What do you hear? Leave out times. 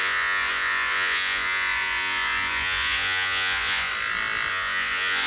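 Electric beard trimmer buzzing steadily as it cuts along the beard on the jaw and neck.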